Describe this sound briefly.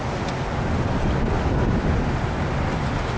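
Low, steady rumble of wind on the microphone, with a few faint soft knocks from the front brake caliper being handled and lowered back over the new pads.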